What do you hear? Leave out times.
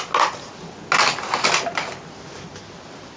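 Sharp plastic clicks and taps as a stamp on a clear acrylic block is tapped onto a black ink pad and the pad's plastic case is handled.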